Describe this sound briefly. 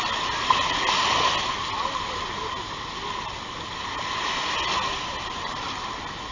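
Shallow surf washing in and out around the legs of waders at the shoreline, a steady rushing that swells and fades.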